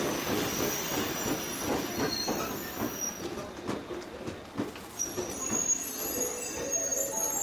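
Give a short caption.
Electric passenger train pulling into a station platform, its wheels clacking over rail joints and its brakes squealing high as it slows to a stop.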